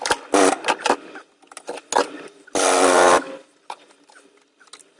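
Metal housing of a sewing-machine motor being crushed in a hydraulic shop press: a series of cracks and creaks as it gives way, a sharp crack about two seconds in, then a metallic squeal lasting most of a second.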